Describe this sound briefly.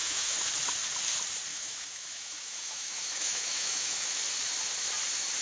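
Fish frying in hot oil in a wok over a wood fire.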